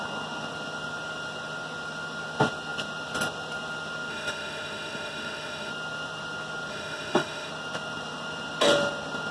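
A steady electrical hum with a few light metal clicks as tools are handled at the car body's panel seam, then one sharp metallic clink near the end that rings briefly.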